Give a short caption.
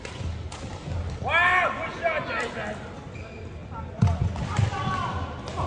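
Doubles badminton rallies in a large indoor hall: repeated sharp racket strikes on the shuttlecock and quick footwork on the court, with a few short shoe squeaks and voices echoing in the hall.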